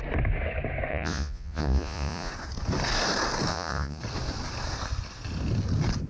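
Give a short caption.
Skis sliding and scraping over hard, icy snow, swelling into a louder hiss several times as the edges bite in turns, over a steady rumble of wind on the microphone.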